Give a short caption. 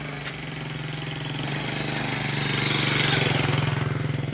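A steady low engine hum.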